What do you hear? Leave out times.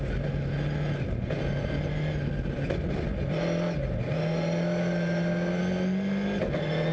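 Ford Focus rallycross Supercar's turbocharged engine revving hard, heard from inside the cabin, its pitch climbing and dropping back again and again as the car is driven through gear changes and lifts.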